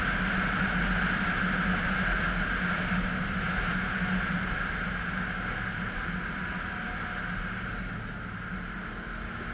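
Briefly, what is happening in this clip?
Can-Am Outlander ATV engine running steadily under way.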